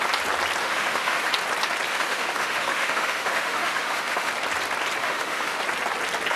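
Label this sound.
audience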